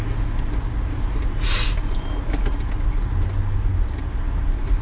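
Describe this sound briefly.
Mitsubishi Challenger 4WD driving slowly over a dirt track: steady low engine and tyre rumble with occasional knocks and rattles over the bumps.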